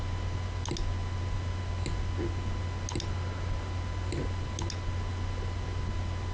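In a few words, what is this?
computer mouse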